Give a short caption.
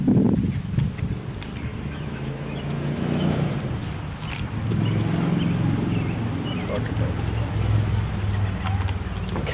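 Sandpaper being handled, folded and pressed into the clamp of an electric finishing sander close to the microphone: crinkling, rustling paper and handling knocks.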